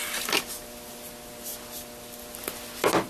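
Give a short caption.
Paper and a roll of adhesive tape handled on a craft mat.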